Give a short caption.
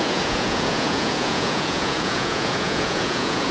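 A waterfall with about 100 metres of free fall, heard from close to its foot: a steady, dense rush of falling water crashing onto rocks, unbroken throughout.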